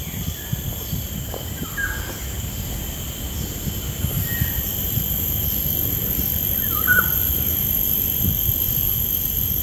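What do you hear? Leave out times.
Tropical forest ambience: a steady high-pitched drone of insects, with a few short bird calls and a low rumble underneath.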